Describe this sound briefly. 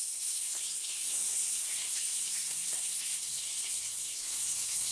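Prawns frying in hot oil in a wok.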